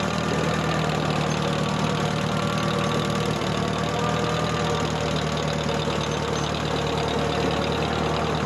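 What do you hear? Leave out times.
Old Case farm tractor's engine running steadily as the tractor is driven.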